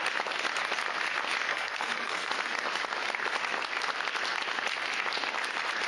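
Audience applauding steadily, with many hands clapping at once.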